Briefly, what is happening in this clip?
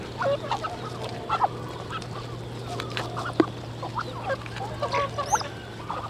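Waterfowl calling.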